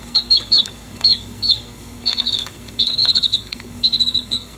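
A bird chirping: short, high, falling chirps, a few single ones and then quick runs of several in a row, with a few sharp clicks between them.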